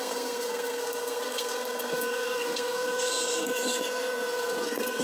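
Small metal parts being handled and fitted on an RC truck's metal chassis: light clicks and brief scrapes of screwdriver, bolts and axle against the frame, over a steady electrical hum.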